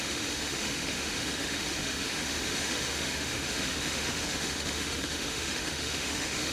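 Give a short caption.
Touring motorcycle under way.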